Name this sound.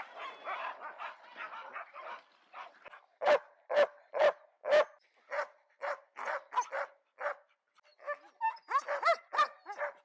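dog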